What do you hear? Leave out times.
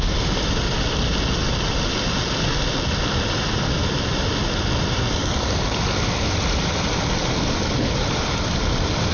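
Steady splashing hiss of a pond's spray fountain.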